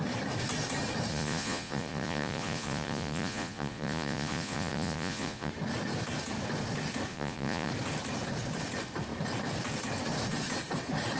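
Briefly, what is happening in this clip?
A passenger train of LHB coaches passing close at about 50 km/h, its wheels clattering over the rail joints.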